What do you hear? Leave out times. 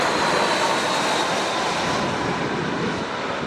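Jet engines of a Jetstar Airways Airbus A320 on landing approach, passing overhead.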